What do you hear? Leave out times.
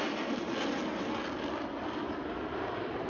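F-16 fighter jet's engine noise as the jet flies banked, hard-turning manoeuvres overhead.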